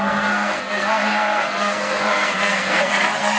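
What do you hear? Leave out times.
Peugeot 205 rally car driven flat out, its engine held at high revs as it climbs the road toward the camera.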